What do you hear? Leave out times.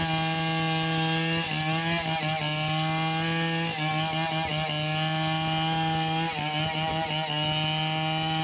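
Chainsaw running at full throttle while cutting through mahogany, its engine note held high and steady.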